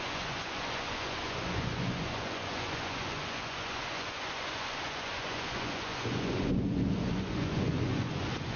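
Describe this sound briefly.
Steady, loud rain falling through tree foliage.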